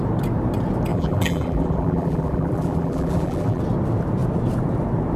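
Steady low rumble of a jet airliner's cabin in flight, with a few faint ticks in the first second and a half.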